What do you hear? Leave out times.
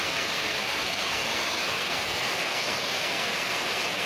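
Steady rush of a shallow mountain stream running fast over a rocky, boulder-strewn bed, with water spilling over a weir upstream.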